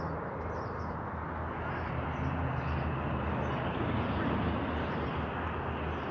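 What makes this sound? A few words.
airplane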